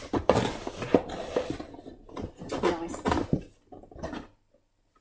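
Paperback books and their packaging being handled: paper and cardboard rustling with light knocks as a book is picked out of the pile, then a pause and a single click near the end.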